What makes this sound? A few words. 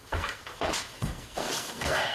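clatter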